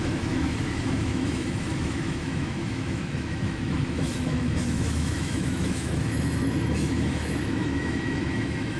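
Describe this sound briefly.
Cars of a loaded coal train rolling past steadily: a continuous rumble and clatter of steel wheels on the rails.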